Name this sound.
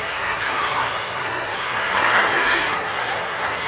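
jet airliner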